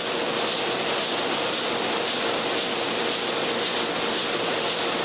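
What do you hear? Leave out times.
A huge multi-cylinder engine running steadily.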